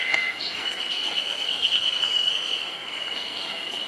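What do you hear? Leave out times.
Insects trilling in an outdoor chorus: a steady high buzz over a background hiss.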